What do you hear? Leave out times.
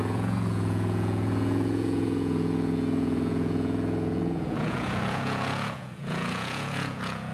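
Off-road trial 4x4 engines revving hard and labouring under load, the pitch rising and falling as the throttle is worked.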